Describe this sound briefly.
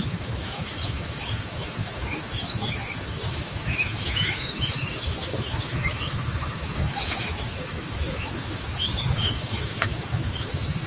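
Insects calling in one steady, high-pitched unbroken drone, with a few short bird chirps scattered over it.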